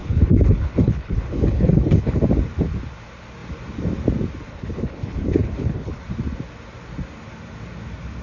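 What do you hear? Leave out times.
Wind buffeting the microphone.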